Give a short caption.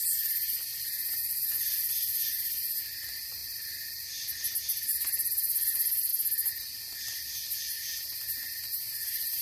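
Night insect chorus of crickets.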